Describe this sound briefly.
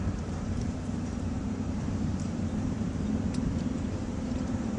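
Steady low rumble of outdoor construction-site noise on a rooftop.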